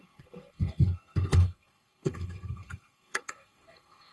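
A few faint, sharp clicks at a computer desk, the loudest about one and a half seconds in and a thinner one near the end, with low muffled sounds between them.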